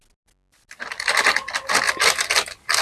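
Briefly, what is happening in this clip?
Plastic flour packet rustling and flour pouring out onto a steel dish, a dry scratchy hiss.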